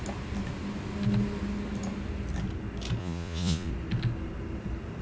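Scattered faint clicks from a computer mouse and keyboard, roughly one every half second to a second, as points are clicked and extruded one by one.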